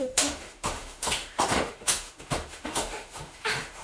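Bare feet landing on a padded floor mat during star jumps: a run of uneven thumps, about two a second, from several people jumping.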